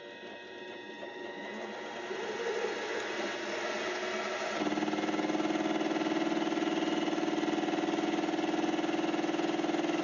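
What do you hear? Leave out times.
Lathe running with a spiral roughing end mill in its chuck, milling a metal workpiece held in the tool post.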